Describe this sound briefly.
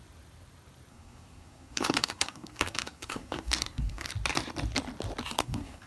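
A Norwegian Forest Cat biting and clawing at a plastic pinwheel toy.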